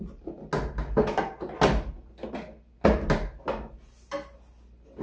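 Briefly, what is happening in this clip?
Hard plastic parts of a Roomba S9 self-emptying base being handled and pressed into place by hand: irregular clicks, knocks and scrapes.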